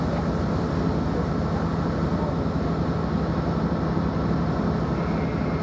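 Amtrak GE Genesis P42DC diesel locomotive sitting at the platform with its engine running, a loud, steady drone with a constant low hum.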